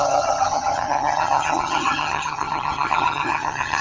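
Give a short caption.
Mobile crane's engine and hydraulic system running under load with a steady multi-tone whine over a low hum.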